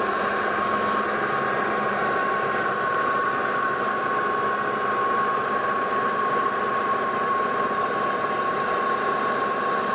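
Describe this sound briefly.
Metal lathe running steadily with a constant whine from its gearing, the spindle turning and the carriage feeding for single-point internal threading of a collet nut.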